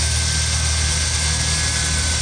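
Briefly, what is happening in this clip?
RISE Archon quadcopter drone flying overhead.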